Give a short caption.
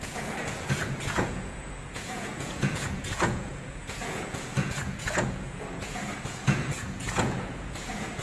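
A mooncake encrusting and forming machine running.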